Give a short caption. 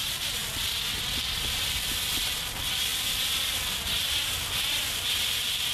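Red hand-held signal flare burning with a steady, even hiss.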